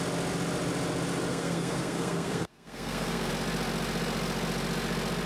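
A waste incinerator's blower motor running steadily, a loud even drone with a low pitch. The sound drops out for a moment about two and a half seconds in and then carries on unchanged.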